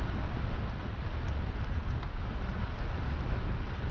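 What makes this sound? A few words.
wind noise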